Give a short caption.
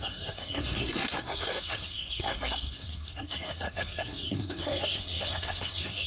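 Hens clucking over constant high chirping of birds, with scraping and a few sharp knocks of a hoe blade working the ground.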